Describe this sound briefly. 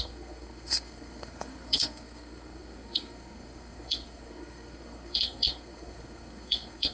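RadAlert Inspector Geiger counter clicking at irregular intervals, each sharp click a detected radiation event.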